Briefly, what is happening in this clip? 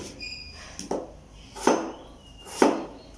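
Meat cleaver chopping on a cutting board.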